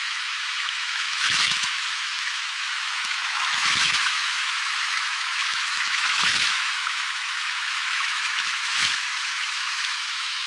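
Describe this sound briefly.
Soft ocean waves.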